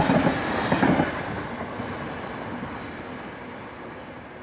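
High-speed electric trainset passing and moving away: loud wheel-on-rail running noise for about the first second, then fading steadily as it recedes.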